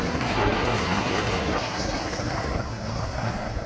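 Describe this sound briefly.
Wind rushing over the microphone of a camera carried by a skier going fast downhill, mixed with the hiss and scrape of skis carving on packed, chopped-up snow. The rush swells and eases with the turns.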